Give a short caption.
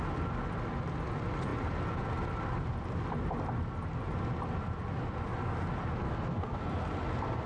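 Steady road noise inside a car cabin at highway speed.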